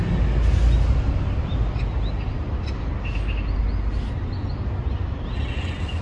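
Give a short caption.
Outdoor background noise.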